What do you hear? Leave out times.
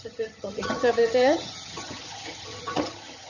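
Steel ladle stirring and scraping sweet potato pieces through hot spiced oil in a stainless steel pot, with the oil sizzling. The ladle knocks against the pot a few times, each knock ringing briefly.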